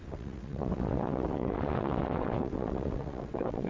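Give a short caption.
Wind buffeting the action camera's microphone in uneven gusts.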